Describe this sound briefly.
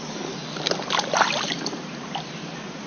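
Water splashing and sloshing around a landing net held in a shallow trout stream as a hand works in the net.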